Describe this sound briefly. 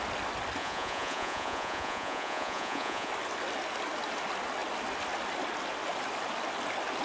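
Shallow river running fast over rocks: a steady, even rush of water.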